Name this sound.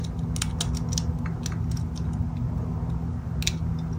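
plastic switch parts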